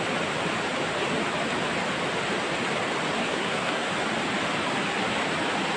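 Waterfall whitewater cascading over rocks close by, a steady, even rush of water.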